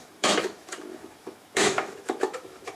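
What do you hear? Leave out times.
Stiff clear plastic packaging around a CPU cooler being handled and unwrapped: a few short, sharp crackles and clicks.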